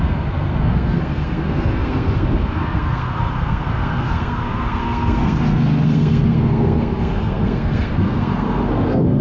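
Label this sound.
wind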